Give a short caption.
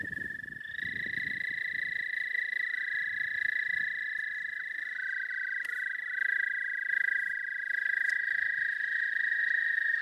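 Toads trilling.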